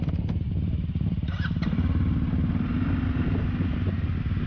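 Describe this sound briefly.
Quad bike (ATV) engine running steadily at low riding speed, heard from the quad it is mounted on, with the engines of other quads riding close by.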